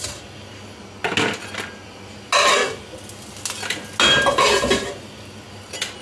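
Metal spatula scraping and clinking against a non-stick wok as fried fish pieces are lifted out, in three or four separate clatters, the longest about four seconds in.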